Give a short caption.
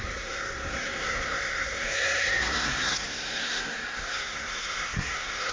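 X-Cell 90 radio-controlled helicopter in flight: its nitro glow engine and rotors whine steadily. The pitch slowly rises and falls as it manoeuvres overhead.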